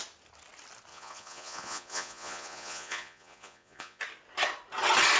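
Packing material rustling and crinkling as a ceiling fan blade is handled and taken out, with a couple of sharp crackles and the loudest crinkle near the end.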